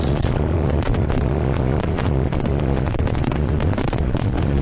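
Harley-Davidson Ultra Limited's V-twin engine running steadily while cruising, with wind rushing and buffeting on the helmet microphone.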